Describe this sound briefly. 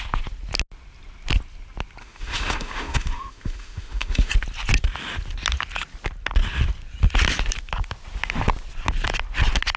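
Seawater sloshing and splashing against a surfboard-mounted camera as the board is paddled, with many sharp knocks and a low rumble of water buffeting the microphone.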